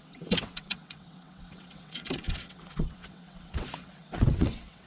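Angler's rod-and-reel and boat handling noises while a bass is reeled in: scattered clicks and knocks, with louder short swishing bursts about two and four and a half seconds in, over a steady low hum.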